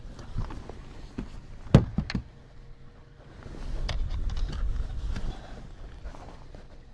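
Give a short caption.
Handling noise on a fishing boat's deck while a caught largemouth bass is unhooked from a crankbait: scattered knocks, clicks and rustling, with heavier low bumps a few times. A faint steady hum runs underneath most of the time.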